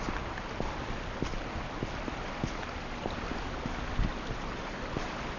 Łyna-Zamek - River Łyna near Olsztyn's castle (1)